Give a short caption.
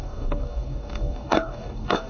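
Low, steady rumble of a car on the move.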